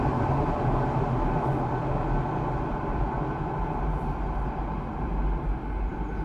Fisksätra, Nacka, Suède - Passage du train
1 May 2013, ~17:00